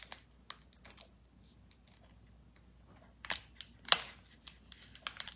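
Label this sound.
card pack wrapper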